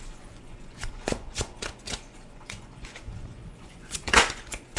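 Tarot cards being shuffled and handled by hand: a run of irregular light clicks and taps, with a longer, louder swish about four seconds in.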